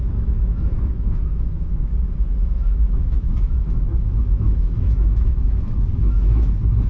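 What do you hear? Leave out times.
Toronto TTC streetcar running along its tracks, heard from inside the car: a steady low rumble of wheels on rails and running gear, with scattered short knocks and rattles.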